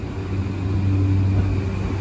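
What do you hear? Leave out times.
JR East E235-1000 series electric train moving off along the platform: a steady low hum from its electric drive over a rumble.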